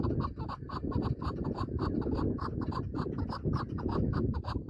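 Chukar partridge calling: a fast, unbroken run of short clucking 'chuk' notes, about seven a second, over a low rumbling noise.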